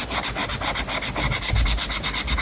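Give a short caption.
Colored pencil shading on sketchbook paper: quick, even back-and-forth rubbing strokes.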